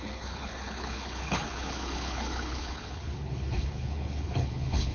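Asa Seaside Railway DMV93 dual-mode vehicle's diesel engine running with a steady low hum, growing louder about two and a half seconds in, with several short sharp knocks over it.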